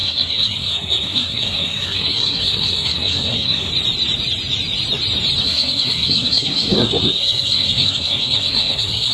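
A huge crowd of ducklings peeping all at once, a dense, steady chorus of high chirps. A brief lower call stands out about two-thirds of the way through.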